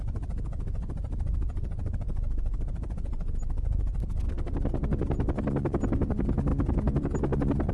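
Chinook tandem-rotor helicopter running, its rotors beating in a fast, steady pulse over a deep drone. About halfway through a steady hum joins in.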